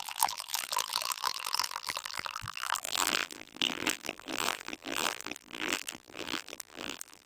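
Milk pouring from a jug into a bowl of cereal, then, about two and a half seconds in, a quick run of crunches as the cereal is chewed, stopping near the end.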